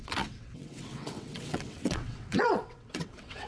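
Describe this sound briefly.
Knocks and footsteps on a wooden dock as electric trolling motors are carried and handled at a canoe, with a dog barking a few times.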